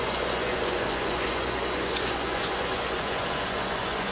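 Ford F-150 FX4 engine idling steadily under the open hood. It runs quietly, with quiet lifters and exhaust and no ticking.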